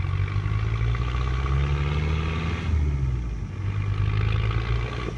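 Safari Land Rover's engine running under load as the vehicle reverses away, its pitch rising about halfway through, then dropping and climbing again.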